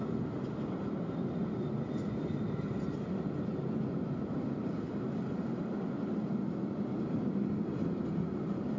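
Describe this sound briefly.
Freight train of loaded container flat wagons rolling past: a steady rumble of wheels on rails.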